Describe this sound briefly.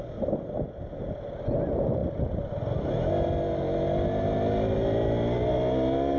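125cc motorcycle engine pulling away from a standstill and accelerating, the pitch climbing and dropping repeatedly as it revs through the gears.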